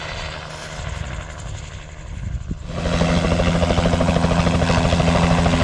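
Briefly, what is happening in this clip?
Bell 206 JetRanger helicopter's turbine engine and rotor running loud and close.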